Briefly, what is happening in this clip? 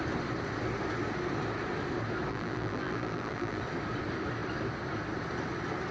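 Kurobe Gorge Railway narrow-gauge trolley train running slowly along the track past another train at the platform.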